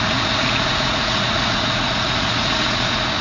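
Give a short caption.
Tractor engine running steadily under light load with a constant high whine, gradually getting quieter as it pulls an umbilical slurry dribble bar away.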